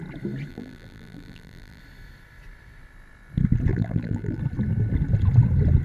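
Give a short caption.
Underwater recording.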